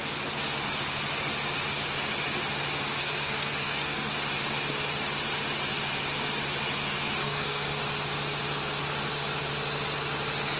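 Steady background hum and hiss of running machinery, an even low hum under a constant hiss with no change.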